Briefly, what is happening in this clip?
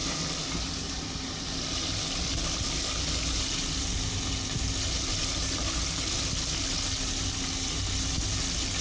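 Chicken wings frying in hot oil in a deep fryer.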